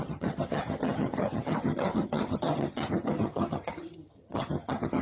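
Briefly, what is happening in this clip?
Knife blade sawing through the thick plastic of an oil jerrycan: a rapid, crackling scrape in several bursts with short pauses between them.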